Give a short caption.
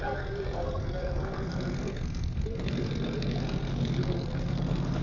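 Martin Mars flying boat passing overhead, its four radial piston engines making a steady low drone, with people's voices talking over it.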